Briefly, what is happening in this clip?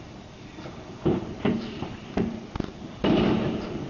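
Fireworks and firecrackers going off, an irregular scatter of bangs and pops.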